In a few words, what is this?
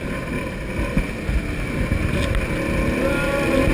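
wind noise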